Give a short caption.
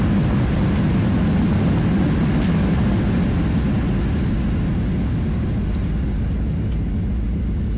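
Cabin noise of a Boeing 737-800 in its landing rollout: a loud, steady roar of the CFM56 engines in reverse thrust and the wheels rumbling on the runway.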